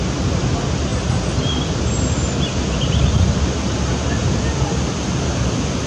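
Wind buffeting the microphone over a steady outdoor hiss, with a few faint, short high chirps about one and a half to three and a half seconds in.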